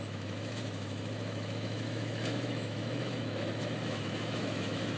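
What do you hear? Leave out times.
The engine of a New Holland 1069 self-propelled automatic bale wagon running steadily as the machine drives across the field.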